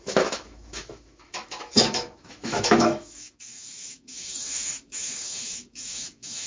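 Aerosol spray paint can spraying black paint in a run of short hissing bursts, each about half a second, starting a little before halfway through and getting shorter toward the end. Before that there are a few brief handling sounds.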